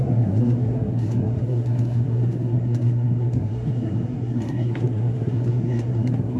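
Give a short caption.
Steady low drone of an ATR 42-600's Pratt & Whitney PW127 turboprops and six-bladed propellers at takeoff power, heard inside the cabin next to the engine, through the takeoff roll and climb-out.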